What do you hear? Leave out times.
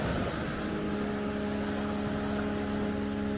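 A boat engine running steadily at an even pitch.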